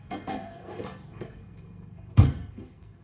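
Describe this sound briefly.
Short clattering and scraping sounds around a cat eating boiled egg white beside steel food bowls on a hard floor, several times.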